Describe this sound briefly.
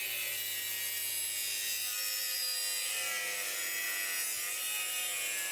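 Angle grinder cutting into the metal housing of a car air-suspension strut: a loud, steady, high-pitched grinding.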